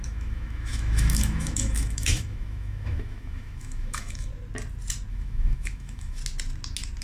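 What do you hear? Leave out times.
Foil and printed candy-bar wrapper crinkling and tearing as a white chocolate bar is unwrapped by hand.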